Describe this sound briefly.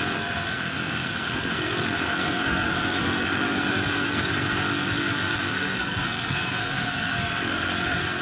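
Dirt bike engine running under way, its pitch rising and falling as the rider works the throttle and shifts gears.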